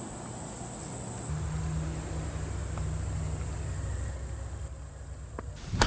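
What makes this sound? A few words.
insects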